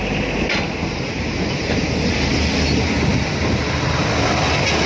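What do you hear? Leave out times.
Passenger coaches of a departing Thai express train rolling slowly past.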